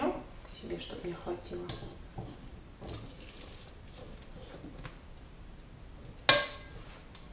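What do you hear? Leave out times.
Kitchen utensil sounds around a steel stand-mixer bowl: a spatula scraping and clinking against the bowl.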